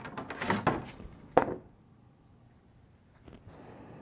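Handling noises on a tabletop: a run of light clicks and knocks, then a single sharper thump about one and a half seconds in.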